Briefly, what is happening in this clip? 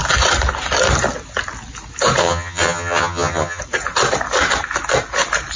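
Husky eating tuna from a small metal tin: soft wet eating sounds with many short, irregular clicks.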